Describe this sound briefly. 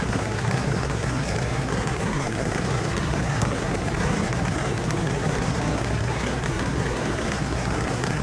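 Open-cockpit biplane's engine and propeller running steadily in cruising flight, with a low drone under an even rush of air, heard from a camera mounted on the airframe.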